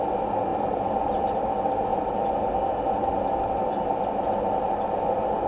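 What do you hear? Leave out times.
Steady background hiss and hum on the nest camera's outdoor microphone feed, with a few faint, short high chirps now and then.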